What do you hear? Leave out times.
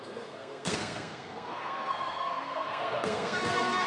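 Volleyball rally in a sports hall.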